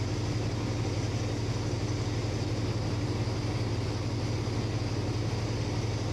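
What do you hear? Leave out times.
Alsthom diesel-electric locomotive no. 4110 with its engine idling: a steady deep hum with a steady higher tone above it.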